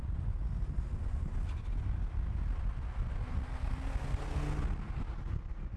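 Car driving, its engine note mostly buried under heavy wind buffeting on the microphone, with a faint rising engine pitch about three seconds in.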